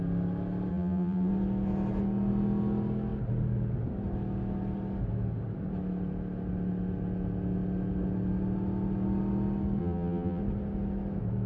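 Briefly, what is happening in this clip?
2020 Yamaha MT-10's crossplane inline-four engine under way, pulling under throttle.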